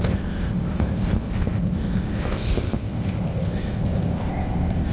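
Salt being shaken from a small shaker over raw steaks on a wooden board: soft rattling swells and fine grains ticking onto the meat and board, with one sharp click about a second in, over a low steady hum.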